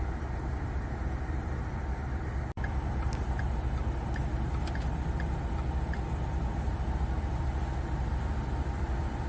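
Steady low outdoor rumble, dropping out for an instant about three seconds in, with a few faint short high chirps scattered through the rest.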